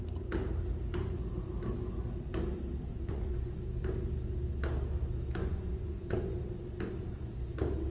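Footsteps climbing a flight of stairs, one step about every 0.7 seconds, each a short sharp knock on the treads, over a steady low hum.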